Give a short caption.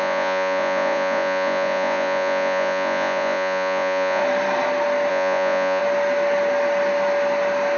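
Vacuum cleaner running steadily, its hose nozzle drawn over a man's neck, shoulders and head to suck up freshly cut hair. It is a constant whine over the rush of air.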